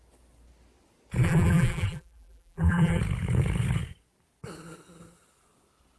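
Sleeping dog snoring: two loud, rattling snores, then a fainter third.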